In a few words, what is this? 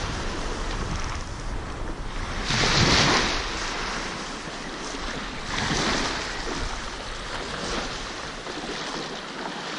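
waves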